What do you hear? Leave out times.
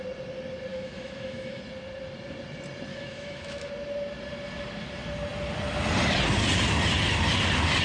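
Class 390 Pendolino electric train accelerating away, its whine slowly rising in pitch as it draws nearer.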